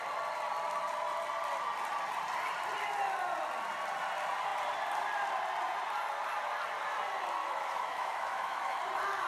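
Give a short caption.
A large crowd cheering and applauding steadily, with individual voices shouting over the din.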